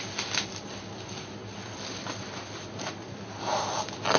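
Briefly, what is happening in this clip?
Bubble wrap and packing foam crinkling and rustling as a parcel is cut and pulled open by hand.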